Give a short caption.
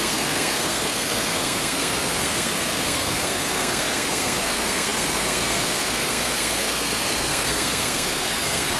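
Heavy monsoon rain pouring down in a steady, dense hiss.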